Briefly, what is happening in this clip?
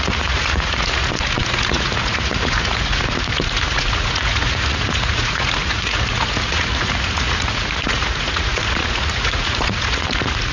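Rain falling on an umbrella overhead.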